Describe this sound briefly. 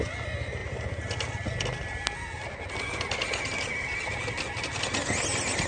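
Electric motor and gearbox of a 1/18 scale RocHobby Unimog RC crawler giving a high, thin whine that rises and falls with the throttle as it climbs over rock and loose stones.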